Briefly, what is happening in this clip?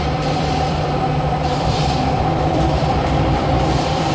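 SMRT CT251 metro train heard from inside the carriage while running between stations: a steady hum of motors and wheels with several whining tones held level.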